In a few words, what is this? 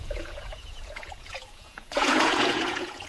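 water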